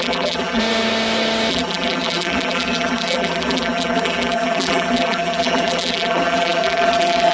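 Roundo PAS 360 section bending machine running as its rolls bend a steel bar into an arc: a steady mechanical hum with constant tones, and a couple of faint ticks about four and a half and five and a half seconds in.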